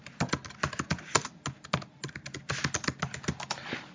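Typing on a computer keyboard: a quick, uneven run of key clicks with a short pause about halfway through.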